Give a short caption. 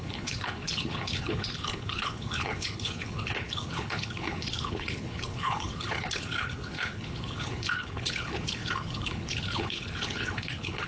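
Wet mouth sounds of sucking on a small hard candy cane: lips smacking and tongue clicking in many short, irregular wet clicks.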